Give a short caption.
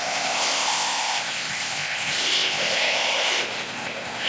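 Several figure-8 race cars' engines revving hard and easing off, their overlapping pitches sweeping up and down.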